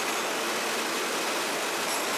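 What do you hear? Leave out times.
An R160 subway train standing at the platform with its doors open.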